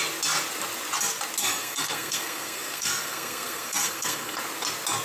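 Chopped onions frying in vegetable oil in a pan, sizzling steadily, while a metal spoon stirs them. The spoon scrapes and clicks against the pan in quick strokes about every half second.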